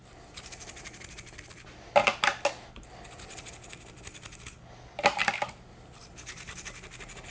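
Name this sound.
toothbrush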